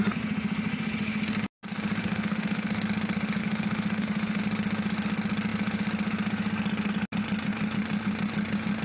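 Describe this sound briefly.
Compressed-air rock drill hammering steadily into sandstone as it bores a blast hole, a loud, fast, even hammering with a few brief breaks.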